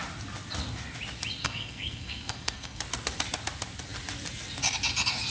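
A chattering lory bathing in water from a garden hose: water pattering and splashing on the tiles as the bird flutters its wet wings, with a short run of about five high chirps about a second in.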